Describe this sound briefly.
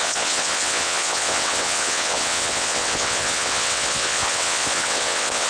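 Steady heavy rain falling on forest foliage, with scattered louder drops ticking close by.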